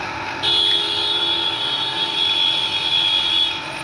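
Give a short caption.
Steady outdoor street and traffic noise.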